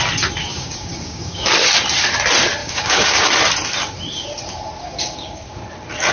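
Small plastic spice packets crinkling and rustling as they are handled, in several short bursts.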